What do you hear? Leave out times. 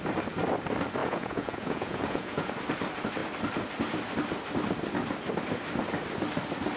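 Train of heritage coaches hauled by a Class 37 diesel locomotive, heard at speed from an open coach window: a loud, dense rush of wheel and wind noise.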